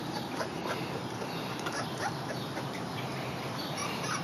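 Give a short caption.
A young puppy whimpering in short, faint cries while it is held up.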